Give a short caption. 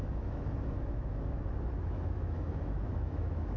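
Tour boat's engine running steadily under way, a low drone over the rushing wash of its wake churning the river water.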